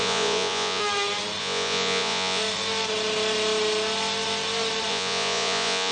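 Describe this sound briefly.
Dremel rotary tool with a cut-off disc cutting through an acrylic aircraft canopy. It makes a continuous high whine whose pitch wavers up and down as the disc is fed along the cut line.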